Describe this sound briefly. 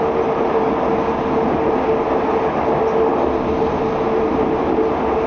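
Yurikamome rubber-tyred automated guideway train running at speed, heard from inside the front car. There is a steady rumble of rubber tyres on the concrete guideway.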